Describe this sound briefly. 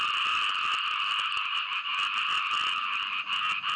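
Frogs calling for mates after rain: a loud, unbroken chorus of calls that blend into a steady high-pitched din, with no pause.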